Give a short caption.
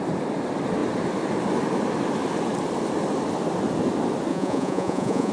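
Steady wash of sea surf against a rocky shore, an even rushing noise with no pitched sound in it.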